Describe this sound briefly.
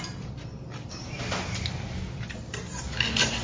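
Metal chopsticks and a spoon clicking against a stainless steel bowl and small side-dish plates, in scattered light clinks, over a steady low hum.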